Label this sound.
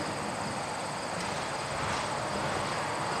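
vehicle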